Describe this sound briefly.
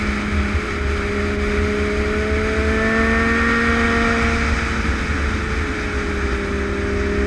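Motorcycle engine heard from onboard while riding. Its pitch rises and falls several times with the throttle through the bends, over a steady rush of wind on the microphone.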